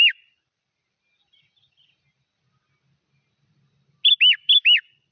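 Sooty-headed bulbul singing two short, loud phrases about four and a half seconds apart, one at the start and one near the end. Each phrase has four clear whistled notes, short high notes alternating with notes that swoop down steeply in pitch.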